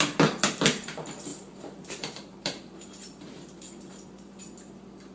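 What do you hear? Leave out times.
Dog's claws scratching and clicking rapidly on the kitchen floor as it paws to bury a bone.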